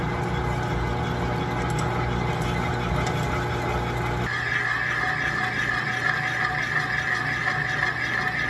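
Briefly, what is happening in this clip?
Metal lathe running with a large metal plate spinning in the chuck, first with a drill bit feeding into the centre of the plate.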